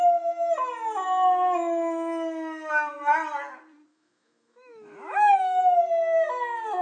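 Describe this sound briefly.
Golden retriever howling in about five long bouts with short pauses between them. The first howl wavers quickly up and down in pitch, and the later ones slide downward. Short, steady low tones sound just before several of the howls.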